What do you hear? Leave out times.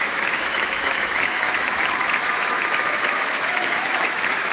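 Theatre audience applauding steadily, a dense, even clapping that holds without a break.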